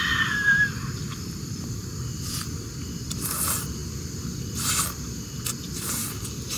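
A person slurping knife-cut clam noodles from a bowl in about five short slurps spread over several seconds, over a low steady background rumble.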